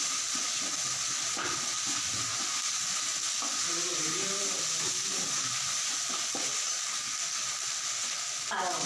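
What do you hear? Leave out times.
Food frying in oil in an aluminium kadai on a gas stove: a steady sizzle while a spoon stirs and scrapes the pan, with a few sharp metal clinks.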